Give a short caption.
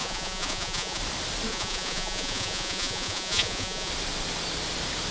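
A steady, even rushing hiss.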